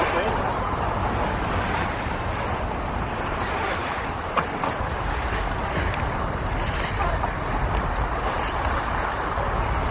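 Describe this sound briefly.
Wind buffeting the microphone over the rush of sea water along a sailing yacht's hull, a steady noise with a deep rumble that swells with the gusts.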